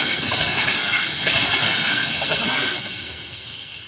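Passenger train coaches passing at speed, the wheels rumbling on the rails under a steady high-pitched ringing. The sound falls away from about two and a half seconds in as the end of the train goes by.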